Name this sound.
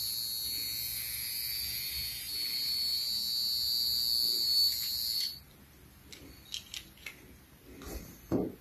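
toy car motor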